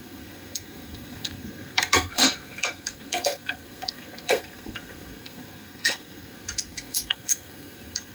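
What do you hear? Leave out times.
Small black plastic parts clicking and tapping as they are handled, pulled apart and set down on a tabletop.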